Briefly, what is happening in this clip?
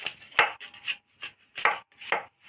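A large knife chopping into and splitting open a cooked bamboo tube, which is how the bamboo is opened to get the food out.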